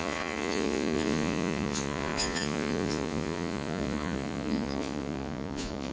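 A small spoon clinking against a small ceramic bowl as a toddler scoops from it, about half a dozen light, scattered clinks.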